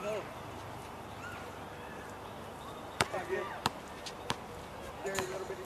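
A basketball bouncing on a hard outdoor court: a handful of sharp single bounces, three of them about two-thirds of a second apart in the second half, with faint voices in the background.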